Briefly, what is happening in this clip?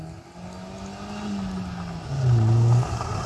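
A car engine accelerating as the car drives up a dirt track, its pitch rising in steps.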